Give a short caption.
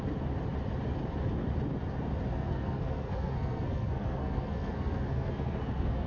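Diesel locomotive hauling a passenger train, its engine and the wheels on the rails making a steady rumble.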